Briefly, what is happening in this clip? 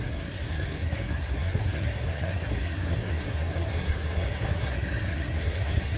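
Freight train cars rolling past on the track, a steady loud low rumble throughout.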